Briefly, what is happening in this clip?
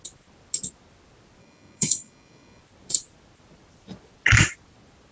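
Computer mouse clicking.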